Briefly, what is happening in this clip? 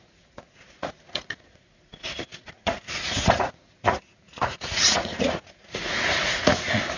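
Handling noise: fabric rustling and scraping, with scattered clicks and knocks, as a person shifts about and reaches close to the microphone.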